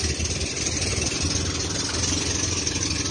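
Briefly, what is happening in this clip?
Outrigger pumpboat's inboard engine running steadily with the boat under way, a constant low drone with no change in speed.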